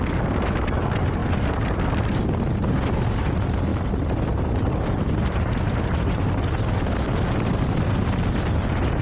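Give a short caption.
Bass boat's outboard motor running at speed, with heavy wind noise buffeting the microphone and water rushing past the hull.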